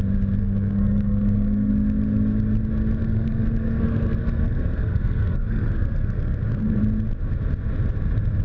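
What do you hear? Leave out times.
Toyota 86's 2.0-litre flat-four engine heard from inside the cabin under hard driving, its note climbing and falling again and again through the gears, over a heavy steady rumble of road and tyre noise.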